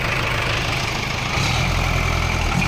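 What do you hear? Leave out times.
Isuzu 4BB1 four-cylinder diesel engine idling steadily in the truck, with a few sharp clicks now and then.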